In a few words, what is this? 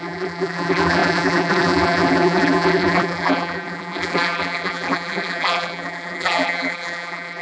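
steam locomotive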